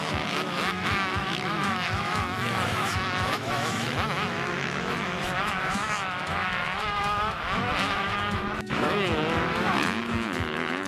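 Several motocross bikes revving as they ride past on a dirt track, engine pitch rising and falling with throttle and gear changes.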